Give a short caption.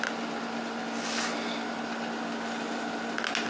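Steady low hum and room noise.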